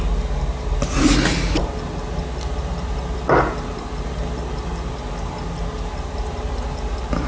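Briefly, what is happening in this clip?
Vintage Omega chronograph movement ticking faintly and steadily.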